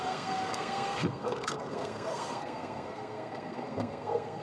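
Inside a car with the vehicle running: a steady whine for about a second that stops with a thump, then a sharp click, over a steady cabin noise.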